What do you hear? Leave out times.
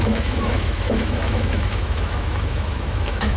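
Chopped onion, garlic and grated carrot sizzling steadily in hot oil in an aluminium kadhai, being lightly sautéed.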